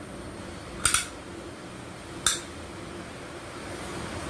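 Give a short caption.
Murukku dough sizzling steadily as it is pressed in strands into hot frying oil in a metal kadai.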